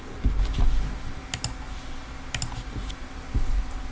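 A few sparse, light clicks at a computer as the code editor is switched to another file, over a faint low rumble.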